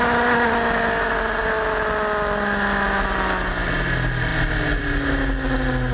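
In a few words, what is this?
motorcycle engine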